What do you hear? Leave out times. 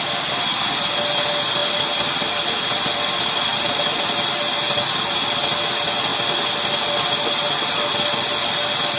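Large vertical band saw running steadily as it rips a weathered reclaimed beam lengthwise: a constant high-pitched hiss of the blade cutting through the old wood, with no let-up.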